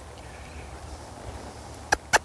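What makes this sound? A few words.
tongue click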